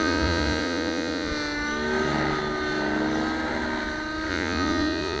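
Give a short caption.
Nitro RC helicopter (JR Vibe 55 with an OS glow engine) in flight: the high-revving glow engine and rotor whine run steadily, the pitch wavering up and down and the loudness swelling and fading as it manoeuvres through the air.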